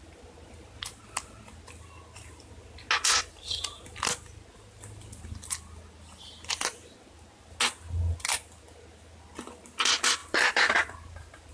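Small plastic toy pieces and a paper sticker sheet being handled: scattered sharp clicks, with a quick run of several near the end.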